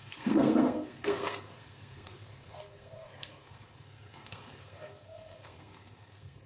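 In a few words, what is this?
deep frying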